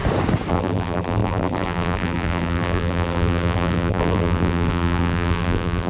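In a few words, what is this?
wind and surf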